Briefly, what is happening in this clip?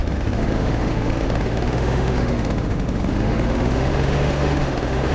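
Paramotor two-stroke engine and propeller running in flight, with a rush of air past the microphone.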